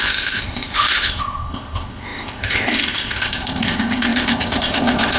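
Battery-powered mini frother whisking mica colour in oil in a small cup, giving a rapid clicking rattle of about eight clicks a second that starts about halfway through.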